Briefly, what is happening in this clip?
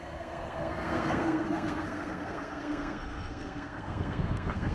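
Heavy lorry passing at highway speed.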